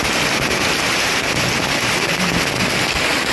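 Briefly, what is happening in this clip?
Rain falling steadily, with many individual drops striking sharply close by.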